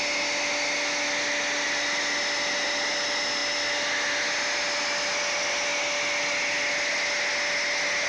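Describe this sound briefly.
CNC router spindle running steadily at high speed with an even, high whine, a small ball-nose bit cutting wood on a finishing pass.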